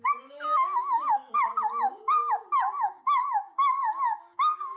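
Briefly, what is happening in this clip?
A dog howling: two long, wavering howls.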